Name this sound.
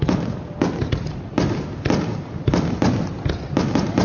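fireworks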